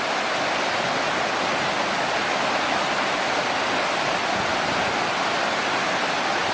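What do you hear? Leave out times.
Steady rushing of running water, an even wash of noise at a constant level.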